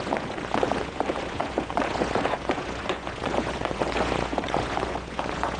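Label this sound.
audio crackle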